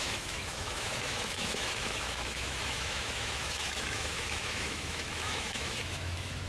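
Dry grass and leaves rustling and crackling, a steady hiss broken by brief louder crackles about half a second, one and a half, three and a half and five and a half seconds in.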